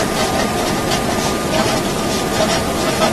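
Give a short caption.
Marker pen writing on paper: faint, quick scratching strokes of handwriting.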